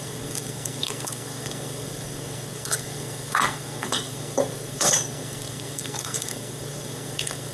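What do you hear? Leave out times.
Eggs being cracked against a stainless steel mixing bowl and opened into it: scattered short, sharp taps and cracks of shell.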